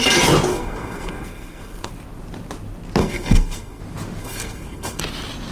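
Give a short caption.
Cookware being handled on a kitchen counter.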